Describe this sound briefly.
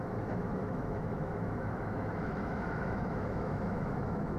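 Steady low machinery rumble with a faint hum, carrying across from a supermarket's service area at night.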